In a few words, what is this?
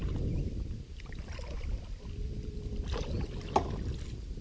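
kayak paddle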